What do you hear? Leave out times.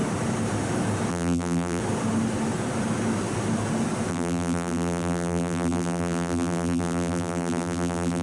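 Steady rumbling noise with a constant low hum, even in level throughout, with no distinct knocks or passing events.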